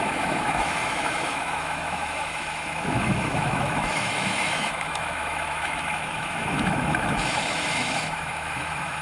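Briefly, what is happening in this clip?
Scuba diver breathing through a regulator underwater, heard through the camera's waterproof housing.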